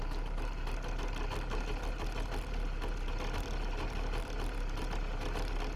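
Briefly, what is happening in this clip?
Paramotor engine close behind the microphone, idling low for most of the first two-thirds.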